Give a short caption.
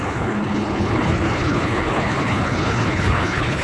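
Twin-engine jet airliner flying low on final approach: a steady engine rumble with a faint whine above it.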